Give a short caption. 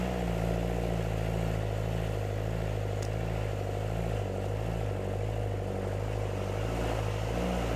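Off-road jeep's engine running under load on a rough track, its pitch shifting down and up a few times as the revs change.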